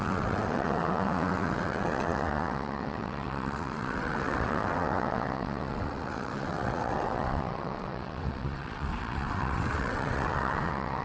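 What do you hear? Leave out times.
Street traffic noise: cars passing by in waves.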